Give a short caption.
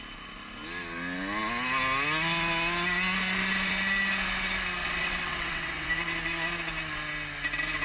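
Dirt bike engine heard from a helmet-mounted camera.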